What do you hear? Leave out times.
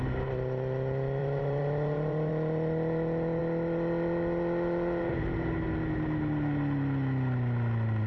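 Suzuki GSX-R1000 K6's inline-four engine at racing pace, its pitch climbing through each gear and dropping back at the upshifts.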